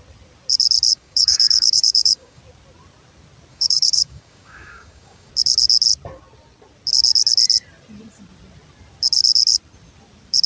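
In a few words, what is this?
insect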